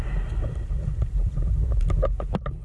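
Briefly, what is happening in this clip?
Underwater noise on a scuba dive.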